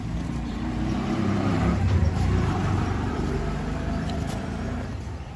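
A motor vehicle passing on the street, its engine rumble swelling to a peak about two seconds in and then fading away.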